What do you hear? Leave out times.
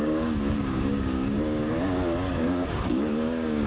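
Two-stroke enduro motorcycle engine revving hard in repeated rising and falling surges, working in deep sand.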